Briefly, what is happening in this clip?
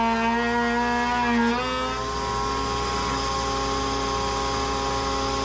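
Router spinning a bit in a router table, a steady whine with many overtones while the edge of a hardwood end-grain cutting board is routed.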